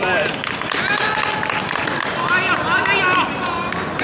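High-pitched voices shouting short calls on a rugby field, with a quick, irregular run of sharp hand claps in the first half.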